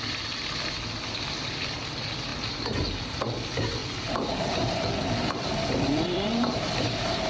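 Garlic and red chilli sizzling in hot oil in a wok over a gas wok burner that runs with a steady rushing noise, while a metal wok ladle scrapes and knocks against the wok a few times. About four and a half seconds in, a steady hum joins.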